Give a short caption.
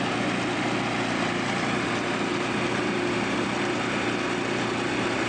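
Woodland Mills portable bandsaw sawmill with its 9.5-horsepower engine running steadily under load while the band blade cuts lengthwise through a log, the head pushed slowly along.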